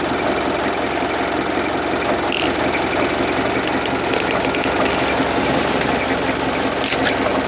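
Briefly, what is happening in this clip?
Toyota 2L 2.4-litre naturally aspirated diesel idling steadily, heard from inside the cab, with a few sharp clicks along the way.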